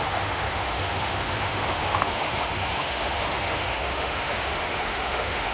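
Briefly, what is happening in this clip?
Shallow creek water running steadily over a pebble riffle, a continuous rush.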